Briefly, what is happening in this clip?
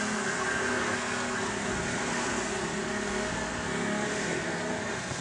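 Motorboat engine running steadily under load while towing, with wind and rushing water.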